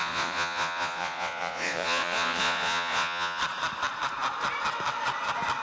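A group of children shouting and laughing loudly together, over a fast run of sharp beats several times a second.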